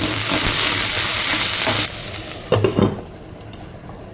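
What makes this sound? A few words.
frying food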